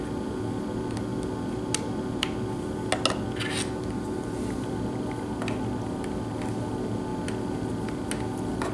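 Small sharp clicks and taps of a USB cable's plug being handled and pushed into a mobile hotspot and a USB power adapter, a few scattered clicks, over a steady room hum.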